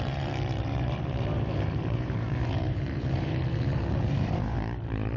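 Several motocross dirt bike engines revving hard, their pitch rising and falling with throttle and gear changes, with no let-up.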